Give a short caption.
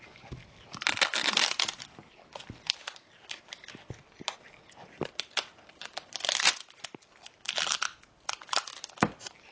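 A monkey handling a roll of clear packing tape and its plastic wrapping. Repeated short bursts of tearing and crinkling are broken up by sharp clicks and taps.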